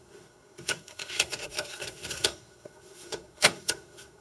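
Metal hot-swap drive caddy sliding in a server chassis drive bay: a run of light clicks and rattles, with the two loudest clicks near the end as it is pushed home.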